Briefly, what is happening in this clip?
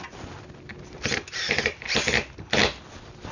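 Cordless drill driving screws to fix a garage door sensor to the wall. The motor runs in bursts.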